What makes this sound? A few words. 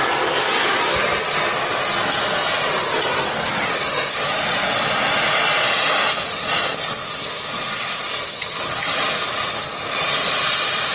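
hammer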